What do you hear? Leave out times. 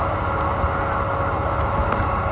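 Steady low diesel rumble of the stopped train idling close by, with a constant hum over it.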